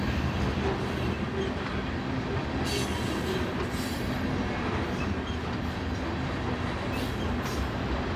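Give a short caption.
A Canadian National train's cars rolling steadily past, a continuous rumble with the wheels clacking irregularly over the rail joints.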